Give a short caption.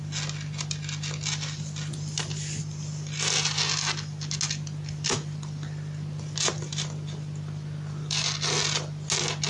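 Kittens pawing and batting at a plastic ball-track toy: irregular clicks, rattles and scratches of paws and claws on plastic and rug, in short flurries. A steady low hum runs underneath.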